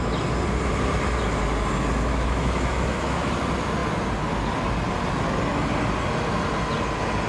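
Steady low rumble of city traffic, an even noise with no distinct events.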